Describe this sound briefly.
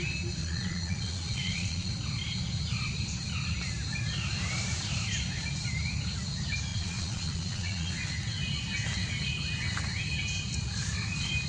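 Outdoor ambience: insects keeping up a steady high tone, with many scattered bird chirps over a low steady rumble.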